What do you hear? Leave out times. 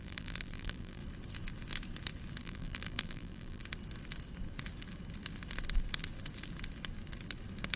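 Bonfire crackling: dense, irregular snaps and pops over a low, steady rush.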